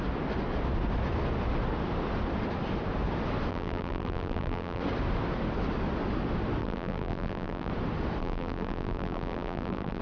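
Steady outdoor ambient noise: an even rumble and hiss, heaviest in the low end, with no distinct events.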